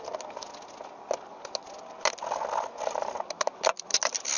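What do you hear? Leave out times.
Wet, rusty cast-iron bench vise parts handled and rubbed in a plastic tub: intermittent scraping and rubbing with frequent sharp clinks and clatters of metal on metal and on plastic.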